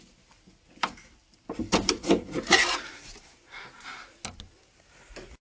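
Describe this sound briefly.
Irregular knocks, clicks and scraping of plastic and metal parts as hands work the new sump of an Ideal Logic combi boiler into place against its clamping bracket. The sounds come in several bouts with short pauses between.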